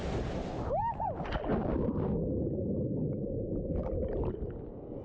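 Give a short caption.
Waterfall water rushing steadily.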